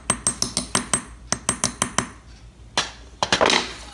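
Quick light metallic taps of a small hammer on a flat punch in a watchmaker's staking tool, in two runs of about six taps a second, seating the balance wheel onto its new balance staff. Near the end a single knock and then a louder short clatter of metal.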